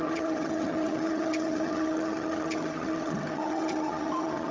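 OSSEL ML-600 electric vegetable shredder running with a steady motor hum while potato pieces are pushed onto its spinning grating disc and shredded, with a light tick about once a second.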